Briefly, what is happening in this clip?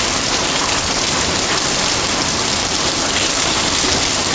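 Heavy rain falling steadily, with low rolls of thunder.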